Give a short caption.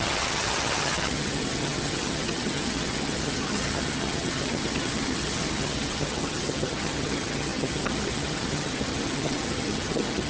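Steady rush of Beaver Brook's cascades, a mountain stream running down the steep slope, with a few light taps over it.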